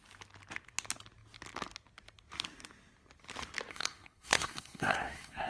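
Clear plastic hardware bags crinkling as they are handled and turned over, the screws and Allen wrench inside shifting; a run of irregular crackles.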